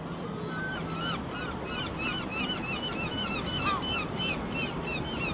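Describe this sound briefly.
Birds calling.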